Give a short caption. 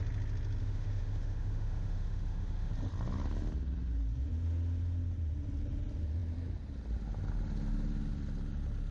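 Off-road 4x4's engine working under load while driving through deep snow, heard close from the bonnet, over a heavy low rumble; the engine note rises and falls several times as the throttle changes.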